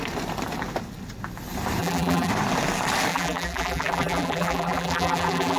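2002 GMC Sierra C3 pickup's V8 running as the truck turns on an icy lot, getting louder about two seconds in, with its tyres crackling and crunching over ice and packed snow.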